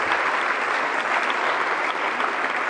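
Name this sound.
applause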